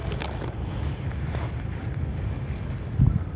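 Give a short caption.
Steady low rumble of wind buffeting the microphone.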